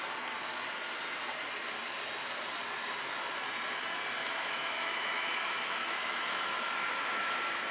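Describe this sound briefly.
HO scale model trains running on the layout: a faint, steady whir of motors and wheels on the rails that grows slowly louder.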